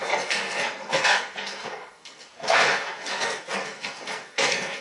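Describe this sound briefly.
Irregular workbench handling noises: a dense run of short scrapes, rattles and knocks from parts and tools being moved about.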